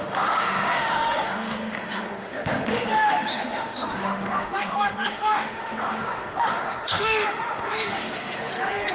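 Basketballs bouncing on a hardwood court during warmups, with a few sharp bounces standing out, the loudest two close together about six and a half seconds in, among echoing players' voices in a large gym.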